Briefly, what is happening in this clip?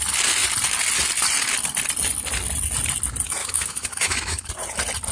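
Handling noise from a phone carried on the move.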